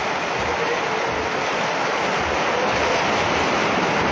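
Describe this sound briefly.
Heavy rain mixed with hail pelting corrugated metal sheet roofs.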